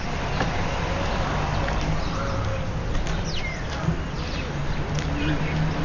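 Small birds chirping over a steady low rumble, with a pigeon starting to coo near the end in repeated low arched calls.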